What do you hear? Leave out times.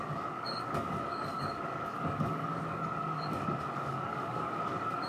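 Melbourne tram in motion, heard from inside the car: a steady rumble from the wheels and track, with a continuous high-pitched whine over it.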